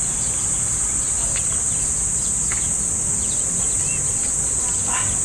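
Steady high-pitched insect buzzing over a low, even rumble of road traffic, with a few faint short chirps.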